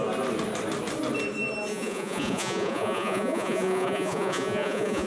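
Background chatter of several voices in a hall, with a few sharp clicks scattered through it.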